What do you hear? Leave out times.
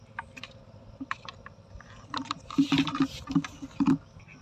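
Small hooked fish flapping on the wet bottom of a plastic bucket.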